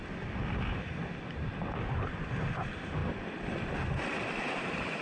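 Wind buffeting the microphone over surf breaking and washing against rocks, in uneven gusts with a few brief splashes.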